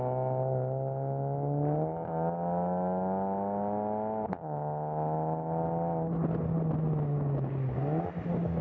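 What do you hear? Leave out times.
VW Golf MK8 GTI's 2.0-litre turbocharged four-cylinder engine through an Armytrix turbo-back valvetronic exhaust with a 200-cell sport cat, being driven hard: the revs climb and fall again and again.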